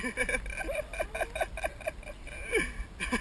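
Excited human laughter, a long run of short giggles rising and falling in pitch, over a steady low rumble.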